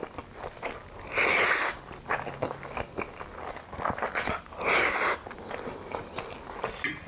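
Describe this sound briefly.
Close-miked eating sounds: spicy instant noodles slurped in several long rushes of air, with wet chewing and small mouth clicks in between.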